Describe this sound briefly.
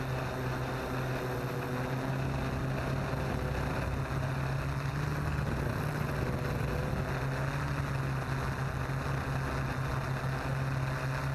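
Yuneec Typhoon Q500 quadcopter's electric motors and propellers humming steadily, heard from on board the drone.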